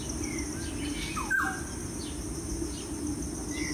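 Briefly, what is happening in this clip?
Outdoor nature ambience: a steady high insect chorus.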